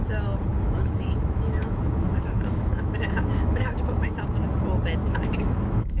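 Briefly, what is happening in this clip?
A woman talking over the steady low rumble of road and engine noise inside a moving car's cabin.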